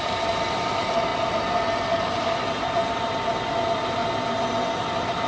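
Csepel RF 50/1250 radial arm drill running with its spindle on power feed at the maximum feed rate: a steady machine hum with a steady high tone.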